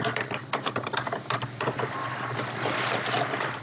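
Computer keyboard typing: a quick, irregular run of keystrokes entering a short two-word name.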